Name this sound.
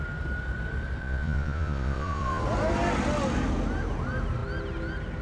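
police siren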